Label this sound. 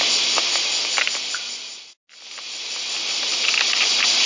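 insects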